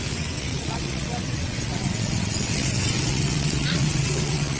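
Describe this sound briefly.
Steady low rumble of roadside street ambience with vehicle noise, with faint voices in the background.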